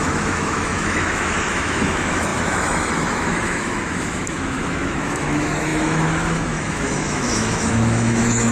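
Road traffic noise from cars passing on the street, with one vehicle's engine hum growing louder near the end.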